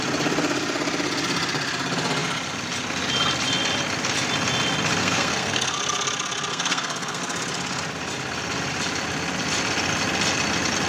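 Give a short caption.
Homemade belt-driven scroll saw with long wooden arms running, its blade stroking up and down through plywood in a steady, rapid clatter.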